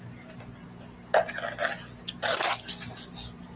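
Items being handled on a table: a sharp knock about one and a half seconds in, then a louder brief clatter a second later, with small clicks between, over a faint steady electrical hum.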